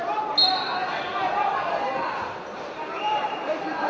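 Hall crowd voices, with a short, sharp whistle blast about half a second in, the loudest sound here, as the referee restarts the wrestlers. A second, longer high whistle tone comes near the end.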